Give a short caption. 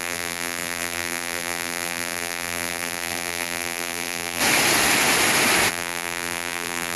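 Small waterfall: water sliding down a sloping rock face into a pool, making a steady rush.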